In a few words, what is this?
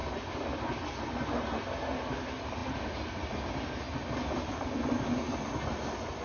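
train horn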